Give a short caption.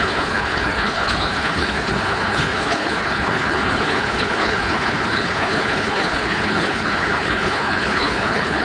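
Class 186 (Bombardier TRAXX) electric locomotive running along the track: a steady rumble of wheels and running gear on rail.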